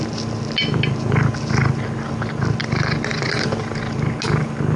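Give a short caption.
Maine Coon cat crunching dry kibble from a metal bowl, with scattered sharp crunches, over a steady purr.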